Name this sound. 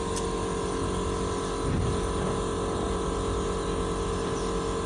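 hum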